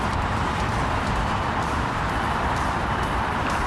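Steady low rumble with a hiss over it, unbroken: a crane's engine running as it hoists a load.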